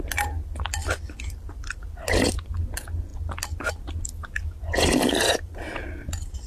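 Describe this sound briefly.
Close-miked mouth sounds of a person eating spoonfuls of soft food: continual wet chewing clicks.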